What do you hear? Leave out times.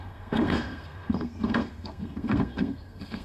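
Irregular knocks, taps and sharp clicks of hand work in the trailer's wheel well, as short pieces of cut threaded rod are dropped into the gap along the aluminum channel.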